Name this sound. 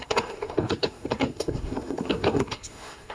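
ratchet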